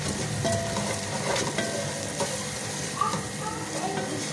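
A tomato-and-spice masala sizzles steadily as it fries in oil in an aluminium pressure cooker. A wooden spatula stirs and scrapes through it, with small squeaks and clicks. A sharp ringing knock comes right at the end.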